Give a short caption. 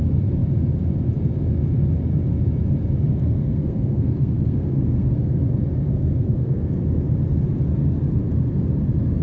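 Steady low rumble of an Airbus A321-231's IAE V2500 turbofan engines and airflow heard from inside the cabin by the wing during the climb after takeoff.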